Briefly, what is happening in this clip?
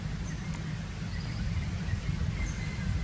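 Outdoor forest ambience: a steady low rumble, like wind on the microphone, with faint, scattered short high bird chirps.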